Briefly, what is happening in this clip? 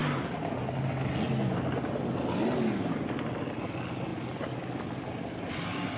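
A car engine running and revving up and down a few times.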